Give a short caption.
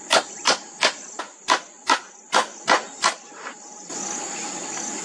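Crickets chirring steadily.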